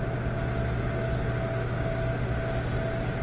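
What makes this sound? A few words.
electric fireplace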